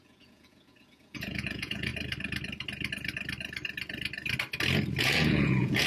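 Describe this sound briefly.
Old six-cylinder engine of a Ford pickup with a homemade exhaust cutout, idling steadily.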